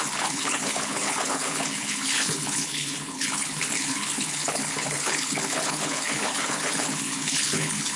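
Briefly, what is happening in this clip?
Water running steadily from a bathroom tap, with a few faint brief knocks.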